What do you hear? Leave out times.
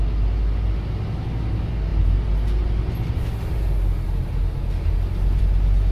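Inside a Scania OmniCity CN230UB bus under way: a steady low diesel engine drone and road noise, with the engine note rising and falling a few times as the bus pulls along.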